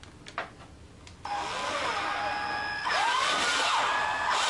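Cordless drill driving a screw into the plastic frame of a case fan. The motor starts about one and a half seconds in, runs steadily, then runs louder with its pitch wavering under load, and stops just before the end.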